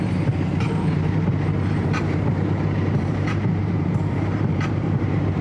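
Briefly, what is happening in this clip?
Steady low drone of engine and tyre noise inside a car moving at highway speed.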